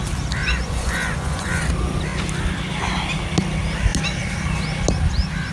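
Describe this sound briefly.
A brick striking a hard object on a brick pavement.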